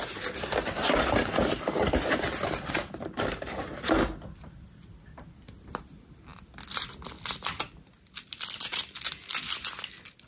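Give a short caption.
Foil wrappers of Kinder Surprise chocolate eggs crinkling and tearing as they are unwrapped by hand, in irregular bursts with short pauses, with a few sharp snaps.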